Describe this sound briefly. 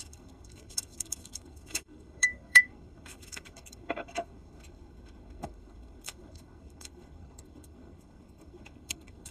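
Glass spice jars clinking and their caps clicking as they are picked up, set down and opened on a countertop, with short ringing glass taps scattered throughout and a brief rattle of shaken spice.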